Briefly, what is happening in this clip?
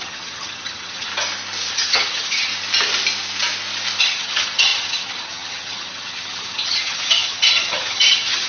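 A utensil stirring and scraping in a pan over food frying.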